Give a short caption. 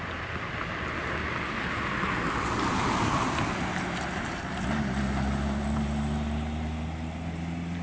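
Street traffic.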